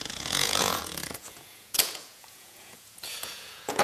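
A razor knife drawn through the back of a scored ToolGrid sheet: a rasping cut lasting about a second, then sharp clicks about two seconds in and again near the end.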